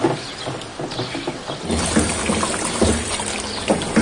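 Wooden spoon stirring chicken in a yogurt sauce in a nonstick pan, with irregular wet stirring and scraping strokes. About one and a half seconds in, a steady frying hiss joins the strokes, as the chicken now cooks in oil that has separated from the sauce.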